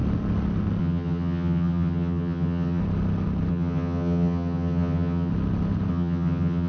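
Yamaha XSR700's 689 cc parallel-twin engine running at a steady cruise through a Two Brothers SR1 aftermarket exhaust, its pitch holding constant.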